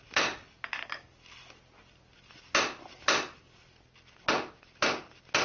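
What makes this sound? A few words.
hammer on anvil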